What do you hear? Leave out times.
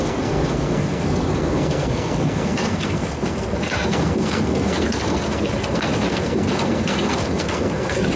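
Cassava-root processing machinery running, a steady rumble with a dense clatter of clicks and knocks as the roots tumble through a paddle washer and shaker sieve.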